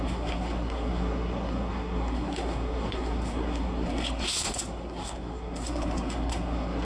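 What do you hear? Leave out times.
Paper wrapper of a roll of half-dollar coins being handled and torn open by hand: light rustles and clicks.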